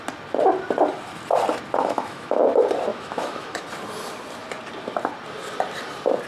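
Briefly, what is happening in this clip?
Drag-chute fabric rustling, with irregular light clicks and knocks of the small chute canister, as the chute is packed into it by hand.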